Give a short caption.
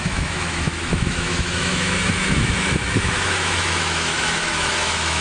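Series Land Rover engine pulling the short-wheelbase 4x4 across a grassy off-road slope, its revs stepping up and down.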